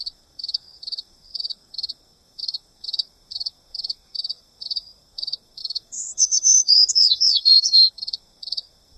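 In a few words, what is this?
insect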